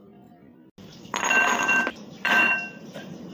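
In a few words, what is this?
kitchenware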